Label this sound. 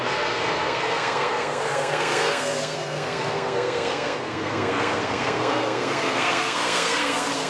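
race car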